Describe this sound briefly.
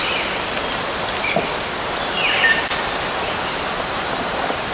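Bush ambience: an insect buzzing.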